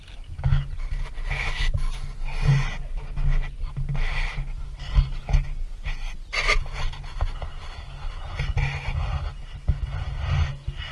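Wind buffeting the camera's microphone: a steady low rumble with irregular breathy gusts rising and falling every second or so.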